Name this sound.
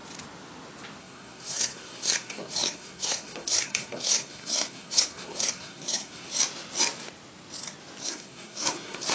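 scissors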